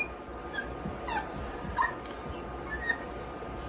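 Dry-erase marker squeaking in short, faint chirps as numbers and a division bracket are written on a whiteboard.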